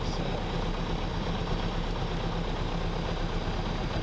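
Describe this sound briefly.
Piper Cherokee 140's four-cylinder Lycoming engine and propeller running steadily at low power, heard from inside the cockpit.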